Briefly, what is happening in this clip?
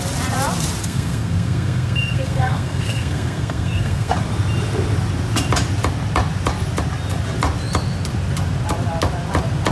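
Meat cleaver chopping roast pork on a thick round wooden chopping block.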